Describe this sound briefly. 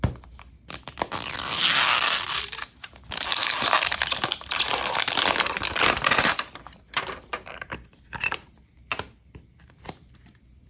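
Packaging of a blind-box toy capsule being torn open in a few loud ripping bursts.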